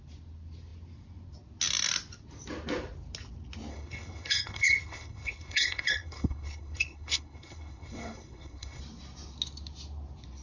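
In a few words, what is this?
sink stopper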